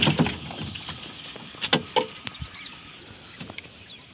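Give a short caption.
A live fish flapping and knocking against the net and the boat as it is freed from a gill net, making a few sudden thumps.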